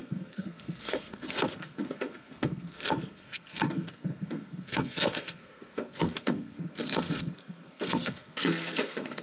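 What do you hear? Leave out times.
Kitchen knife chopping vegetables on a cutting board.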